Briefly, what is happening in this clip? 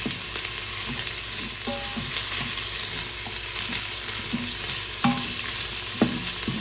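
Chorizo and diced carrots, onion and celery sizzling in an Instant Pot on its sauté setting, stirred with a wooden spoon that knocks and scrapes against the pot now and then.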